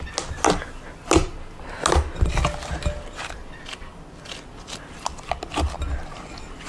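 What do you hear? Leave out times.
Pink cloud slime with instant snow mixed in, squeezed and kneaded by hand in a glass bowl close to the microphone.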